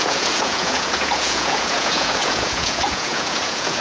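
Small hail falling steadily, a dense hiss of ice pellets with scattered light ticks as they strike.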